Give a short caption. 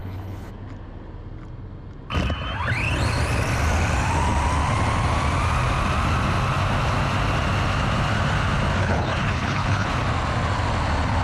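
3D-printed RC car's motor and gearing whining under full throttle.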